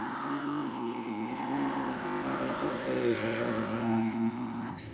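Light STOL airplane's Hypersports Yamaha engine and propeller running at full power on a short takeoff run, a steady, slightly wavering drone over a wide rush of propeller noise. The sound changes abruptly near the end.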